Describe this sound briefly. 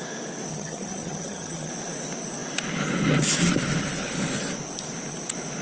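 Crickets chirring in a steady, high drone.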